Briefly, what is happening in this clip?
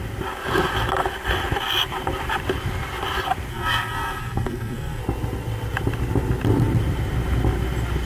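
Wind noise on the action camera's microphone during a tandem paraglider flight: a steady low rumble with scattered clicks and scrapes.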